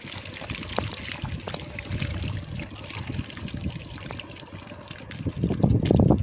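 Shallow water splashing and trickling around a bamboo fish trap packed with fish, with louder splashing starting about five and a half seconds in.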